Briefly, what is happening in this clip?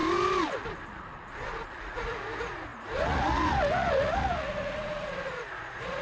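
The brushless motors and propellers of an FPV quadcopter (Xing 2450 kV motors on an Armattan Marmotte) whine, their pitch swooping up and down with the throttle over a rush of wind.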